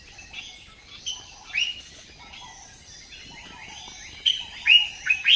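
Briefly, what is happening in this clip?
Songbirds chirping.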